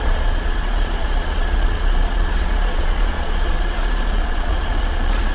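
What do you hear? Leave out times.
British Rail Class 66 and Class 56 diesel locomotives running light engine as they pull away along the line, a loud, steady, low engine rumble.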